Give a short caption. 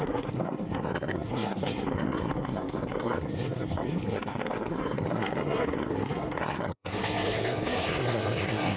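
Passenger train running on the rails, its wheels clattering over the track joints, heard from on board.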